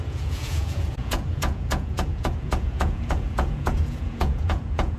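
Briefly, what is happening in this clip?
Meat cleaver chopping roast and braised pork on a round wooden chopping block.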